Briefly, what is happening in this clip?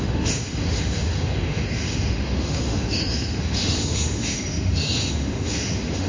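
Double-stack intermodal freight train of container well cars rolling past: a loud, steady rumble of wheels on the rails, with short high-pitched wheel squeals several times.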